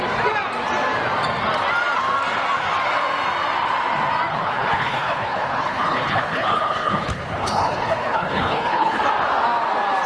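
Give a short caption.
Basketball bouncing on a hardwood gym floor during a game, over steady chatter of many voices.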